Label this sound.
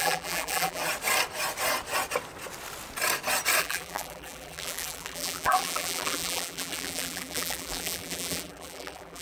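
saw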